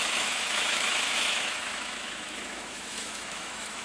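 Steady hiss of heavy rain, louder for the first two seconds and then easing slightly.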